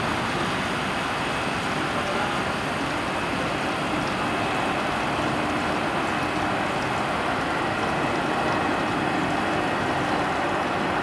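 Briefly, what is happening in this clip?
FERMAT WRF 150 CNC horizontal boring machine deep-drilling steel with an indexable-insert U-drill, coolant spraying at the cut.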